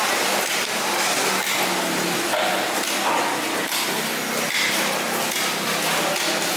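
A knife chopping into a large fish on a wooden chopping block, sharp knocks about once a second, over steady background noise.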